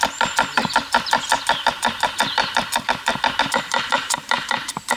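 Knife chopping fast and evenly on a cutting board, about seven strokes a second, each stroke a sharp knock with a short ring.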